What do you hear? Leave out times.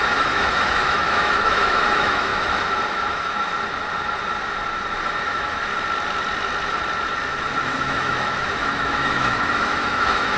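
A Honda MSX125's single-cylinder 125 cc engine and wind noise, heard from a camera mounted on the moving motorcycle, as it is ridden at a steady cruise.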